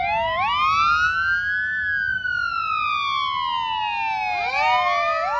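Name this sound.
siren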